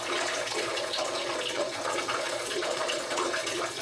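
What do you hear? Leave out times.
Ducklings swimming in a bathtub: continuous small splashes and water lapping against the tub, over a steady hum.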